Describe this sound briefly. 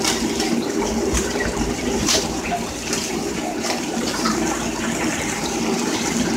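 Stir-fry sauce simmering in a cast-iron skillet, a faint steady bubbling hiss. A few sharp clicks and scrapes come from a spoon stirring against the pan.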